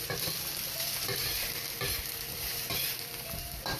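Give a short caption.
Diced eggplant, king trumpet mushroom and zucchini sizzling in oil in a wok.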